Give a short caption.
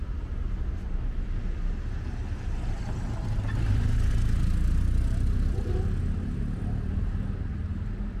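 Town-street traffic.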